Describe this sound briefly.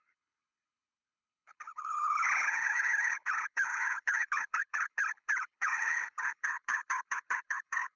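Female red junglefowl calling.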